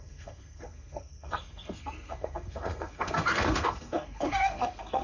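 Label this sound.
chicken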